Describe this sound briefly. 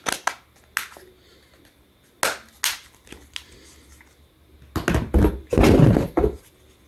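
Sharp plastic clicks and snaps as the battery cover of a ZTE Z222 phone is fitted and pressed shut.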